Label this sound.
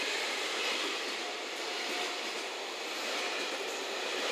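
freight train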